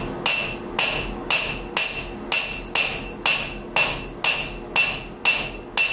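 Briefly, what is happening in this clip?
Hand-forging.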